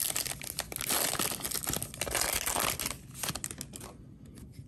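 Foil wrapper of a Panini Optic football card pack being torn open and crinkled by hand, in three bursts over the first three seconds that die away about four seconds in.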